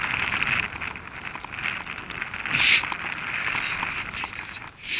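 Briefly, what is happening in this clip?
Close, steady crackling and rustling of a climber's jacket fabric and snow brushing against a body-worn camera, swelling and easing in patches.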